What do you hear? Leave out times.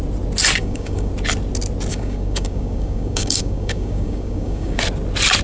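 Cardboard and paper packaging of a smartphone box being handled: scattered clicks, taps and rustles as a white card tray and paper inserts are opened and pulled apart, over a low steady hum.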